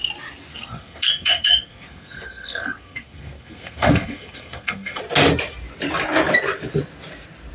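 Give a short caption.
Wire whisk stirring and scraping against a bowl while mixing an oil-and-spice marinade.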